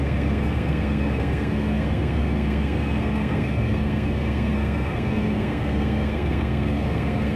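Steady engine and airflow noise of a passenger aircraft heard inside the cabin, heaviest in the low range, with a faint steady high whine over it.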